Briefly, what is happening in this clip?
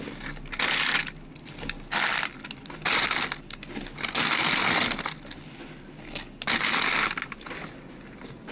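Plastic sheeting crinkling and rustling in irregular bursts as it is handled.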